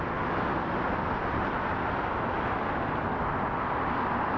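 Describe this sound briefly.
Boeing 787 Dreamliner's jet engines at takeoff power: a steady, loud roar with a faint whine that slowly falls in pitch as the jet climbs away.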